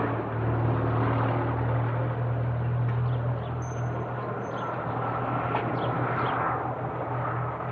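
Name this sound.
car engine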